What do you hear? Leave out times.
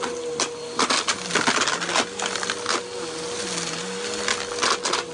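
Bissell upright vacuum cleaner running on carpet with its brushroll turning, small debris crackling and rattling as it is sucked up. Its steady motor whine rises and falls as it is pushed back and forth.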